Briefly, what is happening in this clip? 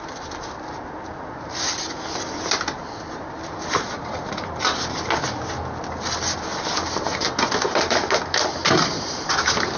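Paper instruction sheets rustling and crackling as they are unfolded and their pages turned, in irregular short crackles and flicks.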